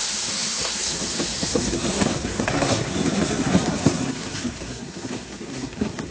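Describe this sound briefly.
Wind buffeting the microphone over the rustle and rumble of a plastic wagon towed through dry leaves and across grass behind a child's small dirt bike.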